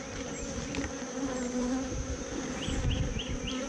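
Honeybees from an open hive box buzzing in a steady hum, with a few soft handling bumps and faint high chirps about three seconds in.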